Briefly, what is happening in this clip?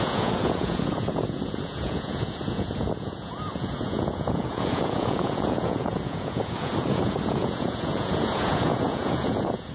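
Wind buffeting a phone microphone, rising and falling unevenly, over the steady wash of surf on a sandy beach.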